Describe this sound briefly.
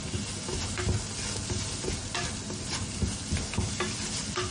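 Thin potato slices sizzling in a nonstick frying pan while a wooden spatula stirs and turns them.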